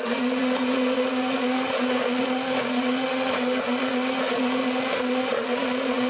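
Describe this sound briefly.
Electric countertop blender running steadily, blending mint leaves and yogurt into mint chutney.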